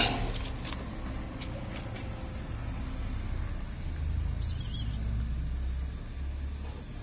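Low rumble of road traffic that swells and fades as a vehicle passes about halfway through, with a short rustle and a few clicks at the start.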